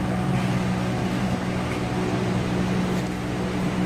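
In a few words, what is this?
ventilation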